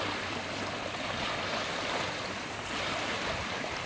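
Wind and choppy water lapping on open water, a steady rushing noise, with a low steady engine hum underneath.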